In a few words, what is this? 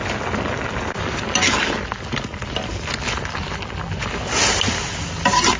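simmering wok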